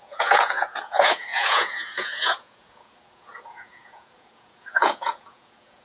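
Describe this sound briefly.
Blu-ray case and its cardboard packaging being handled.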